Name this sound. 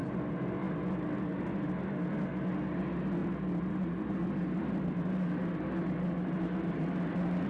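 hydroplane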